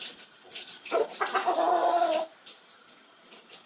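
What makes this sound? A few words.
rooster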